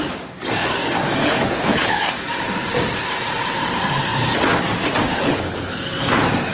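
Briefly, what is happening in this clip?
Radio-controlled derby cars driving and ramming each other on a plywood floor: small motors whining in short rising spurts, wheels scrabbling, and repeated knocks of the plastic bodies hitting one another.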